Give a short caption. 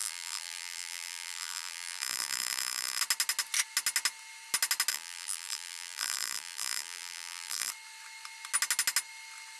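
Hammer blows on the top die of a blacksmith's guillotine fullering tool, driving the dies into a bar of red-hot steel to fuller both sides at once. The ringing metal strikes come singly and in quick runs.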